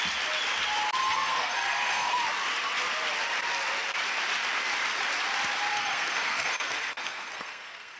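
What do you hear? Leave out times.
A large audience applauding steadily.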